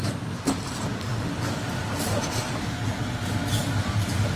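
Double-deck electric suburban train passing close by on the junction tracks: a steady low rumble of wheels and traction equipment, growing slightly louder, with scattered sharp clicks of the wheels over rail joints.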